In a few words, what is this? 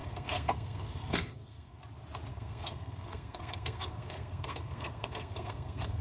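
ratchet wrench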